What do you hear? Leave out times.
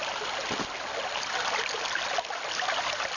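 A small rocky mountain stream running and splashing over stones in a little cascade, a steady rush of water.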